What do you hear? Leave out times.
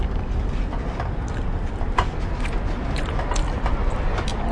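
Close-up eating sounds: black bean noodles being slurped and chewed, with scattered light clicks of chopsticks and tongs against plates and the grill pan.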